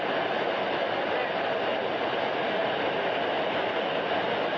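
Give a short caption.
Loud, steady drone of a skydiving jump plane's engine and propeller heard from inside the cabin.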